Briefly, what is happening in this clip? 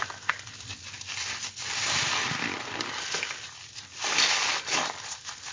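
Wet sponges soaked in pine cleaner being squeezed, squishing with crackling suds in a series of irregular squeezes.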